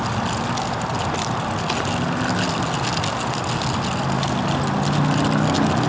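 Stroller wheels rolling over asphalt, a steady rumble with many small clicks and rattles. From about two seconds in, a low vehicle engine hum grows louder toward the end.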